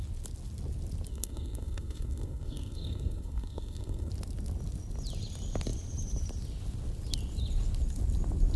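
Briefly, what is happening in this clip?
Wood fire in a fireplace crackling over a low steady rumble, with scattered clicks and a few sharp pops standing out.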